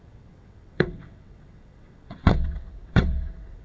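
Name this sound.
fireworks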